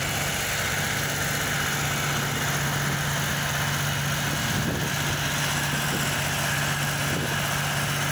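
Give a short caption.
Large diesel engine idling steadily, an unchanging low hum.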